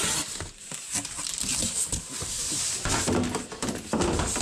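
Cardboard boxes and their contents being handled: rustling, crinkling and small knocks, then louder scraping and thumps near the end as a large cardboard moving box is shifted, its flaps and sides squeaking briefly.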